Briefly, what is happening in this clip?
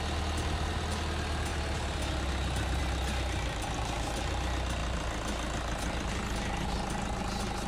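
Mitsubishi 4D34 four-cylinder diesel engine of a Canter FE truck running, heard close up in the open engine bay.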